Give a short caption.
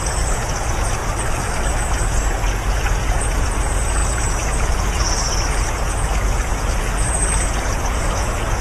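Shallow tidal creek water running steadily over gravel, a continuous soft rush and trickle.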